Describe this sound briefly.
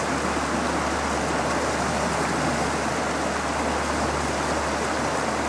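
Shallow, rocky trout stream rushing over a riffle of stones in a steady, even wash.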